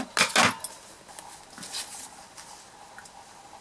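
Two quick, sharp clacks about half a second in, from a hard object knocked on the craft desk, followed by faint handling of card stock.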